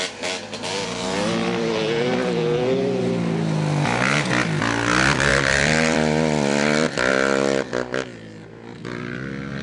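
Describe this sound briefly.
Off-road motorbike and quad engines revving as they ride along a gravel track, the pitch rising and falling over and over, dropping away briefly a couple of times.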